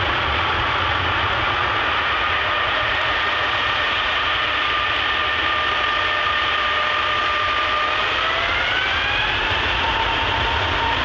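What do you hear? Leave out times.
Airbus A380-800's four jet engines running at low power as it taxis: a steady rush with a whine.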